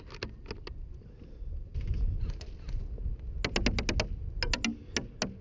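Airsoft automatic fire: rapid strings of sharp clicks and snaps, about a dozen a second, in two short bursts around four and five seconds in, with a few scattered clicks near the start.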